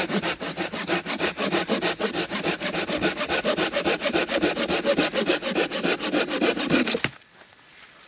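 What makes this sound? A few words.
hand saw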